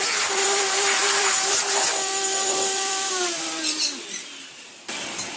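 Small electric power-tool motor running at a steady pitch with a hiss, then switched off about three seconds in, its pitch falling as it winds down. A couple of light clicks follow near the end.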